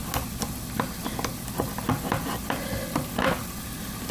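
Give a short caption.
Sausage sauce sizzling in a pan on the stove, with a dozen or so sharp, irregular clicks and clacks from a hand-held can opener being gripped and worked onto a can.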